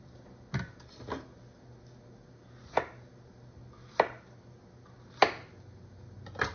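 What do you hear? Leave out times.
Chef's knife slicing a zucchini into rounds on a plastic cutting board.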